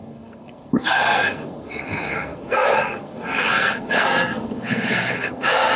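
A man breathing hard from exertion, quick heavy breaths in and out, roughly one or two a second, starting about half a second in.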